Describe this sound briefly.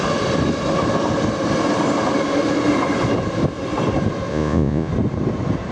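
Double-deck electric passenger train passing.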